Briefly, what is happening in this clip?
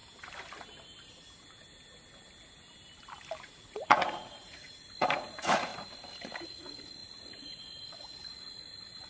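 Stream water sloshing and splashing as an iron bar is worked into the gravel bed and sediment is scooped up by hand.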